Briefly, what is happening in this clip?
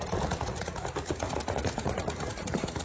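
Several paintball markers firing rapid, overlapping strings of shots, a dense irregular popping.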